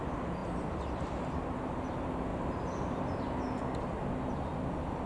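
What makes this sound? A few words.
light aircraft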